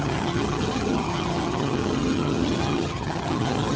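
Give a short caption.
Honda CR250R two-stroke dirt bike engine with an expansion-chamber pipe, idling low with a few clicks.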